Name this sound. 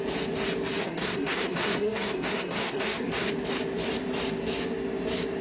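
airbrush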